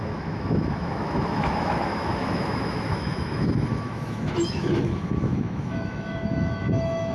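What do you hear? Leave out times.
A TTC Flexity Outlook low-floor streetcar rolls in along the rails and slows to a stop, a steady rumble of steel wheels and motors with a few knocks.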